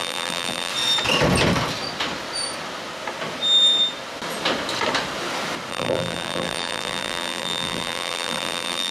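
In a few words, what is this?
creaking objects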